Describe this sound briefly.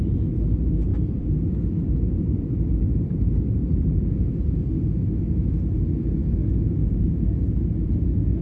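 Steady low rumble of airliner cabin noise heard from a window seat during the descent to land: engine and airflow noise, unbroken throughout.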